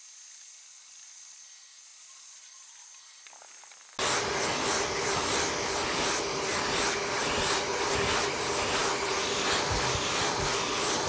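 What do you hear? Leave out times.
Hand block-sanding of cured body filler with 80-grit paper.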